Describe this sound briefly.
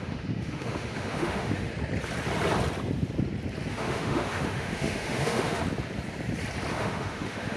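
Small, gentle sea waves lapping onto a sandy beach, each one washing in and drawing back.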